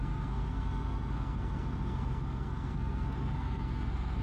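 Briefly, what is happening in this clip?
Komatsu D85E-SS bulldozer's diesel engine idling steadily.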